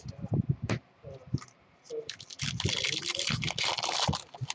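Card handling clicks in the first second, then a trading-card pack's foil wrapper being torn open and crinkled for about two seconds.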